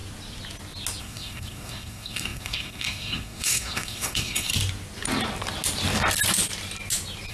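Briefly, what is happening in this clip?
Scattered small plastic clicks, taps and scrapes as a mechanical keyboard's keycaps and Cherry MX switch parts are pried out and handled with tweezers and gloved fingers. The clicks come in uneven clusters, with a few sharper ones standing out.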